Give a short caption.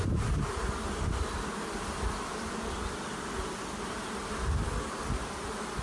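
Honey bees buzzing around an open hive while a frame of brood and bees is held out of the box, a steady hum.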